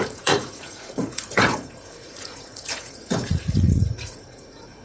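Wooden spoon stirring a thick, chunky roasted eggplant and pepper sauce in a stainless steel pot: irregular short wet squelches and slaps, with a longer, fuller squelch a little before the end.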